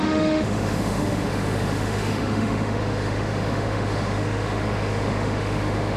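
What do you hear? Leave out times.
Tracked feller buncher running, its diesel engine and hydraulics giving a steady drone with whining tones as it moves and swings its felling head up to a tree.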